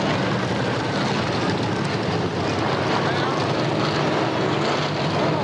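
Dirt-track modified race car engines running with a steady rumble, with voices mixed in.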